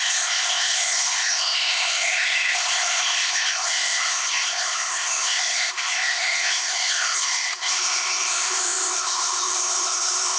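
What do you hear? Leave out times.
High-speed rotary tool with an abrasive grinding stone grinding a steel hammer head.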